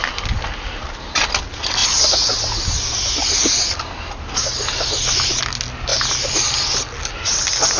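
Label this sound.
spray can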